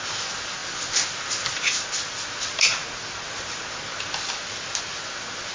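Clicks and taps of kitchen items being handled, such as a plastic jar lid set down on a counter. The taps come in a scatter, the loudest a sharp click about two and a half seconds in, with a few fainter ticks later, over a steady faint hiss.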